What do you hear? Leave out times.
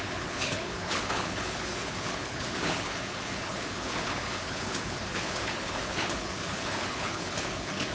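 Automatic paper bag making machine running.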